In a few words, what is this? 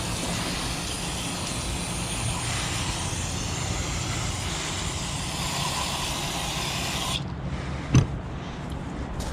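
air blow gun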